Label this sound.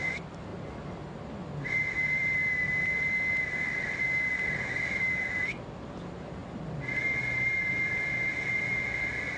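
human whistling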